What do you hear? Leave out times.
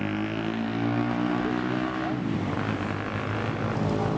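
A motor vehicle's engine running under way.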